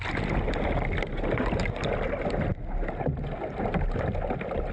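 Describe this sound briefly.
Creek water rushing and splashing against a kayak bow, heard through a camera mounted on the deck.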